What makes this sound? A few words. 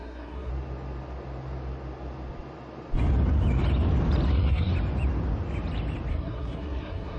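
river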